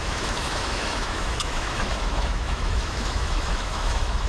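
Sea waves washing against shoreline rocks, with wind buffeting the microphone as a low rumble. One sharp click about one and a half seconds in.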